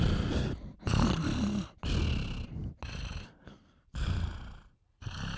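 Raspy, breathy vocal sounds in a series of about six bursts, each half a second to a second long, with short pauses between them.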